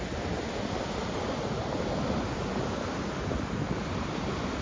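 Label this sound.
ocean surf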